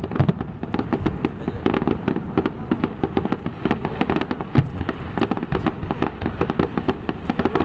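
Aerial fireworks display: a dense, continuous barrage of bangs and crackling bursts, several a second, with no let-up.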